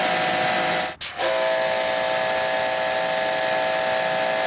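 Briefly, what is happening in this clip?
Electric pressure washer spraying.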